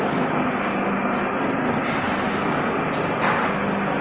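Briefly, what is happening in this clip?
EGQ-400S roll-forming machine for shiplap metal siding running.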